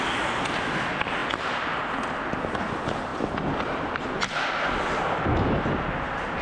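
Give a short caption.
Ice hockey skates scraping and carving on the ice during play, heard from the skater's own helmet, with scattered knocks of sticks and puck and a continuous rush of noise.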